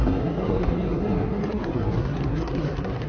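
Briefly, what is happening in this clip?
Rocket launch: a deep, crackling rumble of rocket engines and boosters, loudest at liftoff and slowly fading as the rocket climbs away.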